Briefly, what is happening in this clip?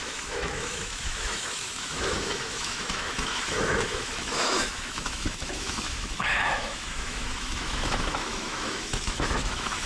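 Mountain bike descending rocky dirt singletrack: tyres rolling over dirt and stones with frequent knocks and rattles from the bike, over a low rumble of wind on the microphone.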